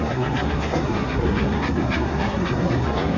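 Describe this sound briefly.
A husky panting quickly and faintly, close up, with a steady low rumble underneath.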